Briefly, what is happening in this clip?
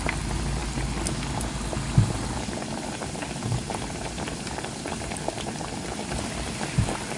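Battered banana fritters deep-frying in hot oil in a pan.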